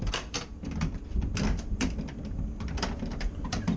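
A door latch being worked and rattled by hand, making a quick, irregular run of sharp metal clicks and knocks.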